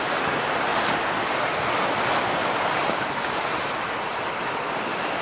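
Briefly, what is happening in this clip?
A tracked tractor hauling a train of sleds over snow, its engine and tracks making a loud, steady clatter.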